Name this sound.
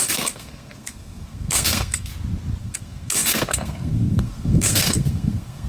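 air rifle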